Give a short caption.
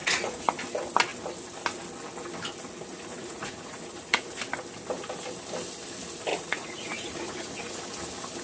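Chopped garlic and onion sizzling in melted margarine in a square nonstick pan, with a wooden spatula stirring and knocking against the pan many times.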